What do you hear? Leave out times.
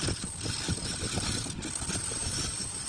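Wood lathe running, with turning tools cutting and rubbing on the spinning wood.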